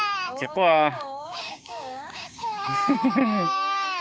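Infant crying in long wailing cries, a long held wail near the end, with an adult voice talking over it.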